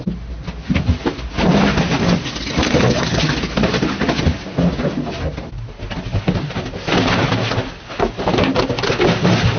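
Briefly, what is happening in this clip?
Irregular knocks, scuffs and rustling of people moving about and working inside a small earthen room, with birds calling.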